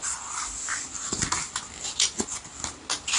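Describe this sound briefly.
A stiff page of a hardcover picture book being turned by hand: quiet clicks and ticks of fingers on paper.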